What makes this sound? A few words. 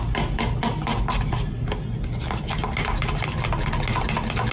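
spatula stirring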